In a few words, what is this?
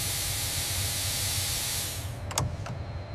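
pressure hiss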